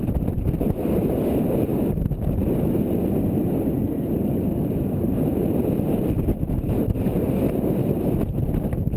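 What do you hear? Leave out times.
Loud, steady wind buffeting on a GoPro's microphone during paraglider flight, a deep rushing rumble with a few brief lulls.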